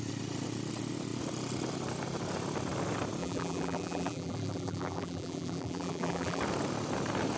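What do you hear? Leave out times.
Underbone motorcycle engine running as the bike rides along, its note shifting up and down a little with the throttle.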